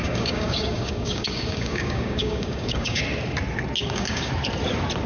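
Foil fencing bout: scattered sharp clicks and taps from footwork on the piste and blade contact over a steady hall background, with a quick cluster of louder clicks near the end as the two fencers close in.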